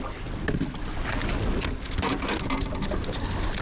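Wind rumbling on the microphone over a boat on open water, with a few sharp clicks and knocks scattered through it.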